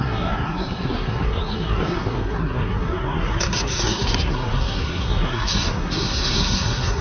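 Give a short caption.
Small birds chirping over a steady low rumble of outdoor noise.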